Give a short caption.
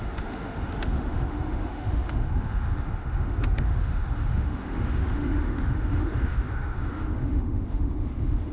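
Steady road and traffic noise heard from a moving bike, with wind rumbling on the microphone.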